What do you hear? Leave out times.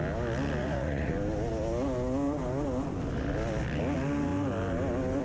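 A motocross bike's engine at racing pace, heard from the rider's helmet camera, its revs climbing and dropping over and over as the rider accelerates, shifts and backs off, over a steady low rush of wind noise.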